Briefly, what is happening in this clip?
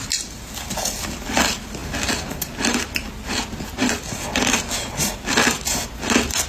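Shaved ice with matcha powder being crunched and chewed close to the microphone.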